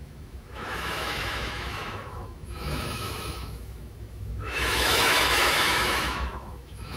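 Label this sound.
breathing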